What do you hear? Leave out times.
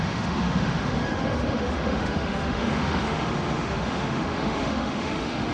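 Boeing 747 passing low on landing approach.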